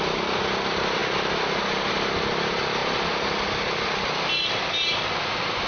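Steady riding noise of a Honda Vario Techno 110 scooter's small single-cylinder engine and tyres moving through dense motorbike traffic. About four and a half seconds in, two short horn beeps sound, half a second apart.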